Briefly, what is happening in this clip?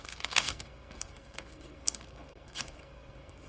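Glossy trading cards handled and slid against one another.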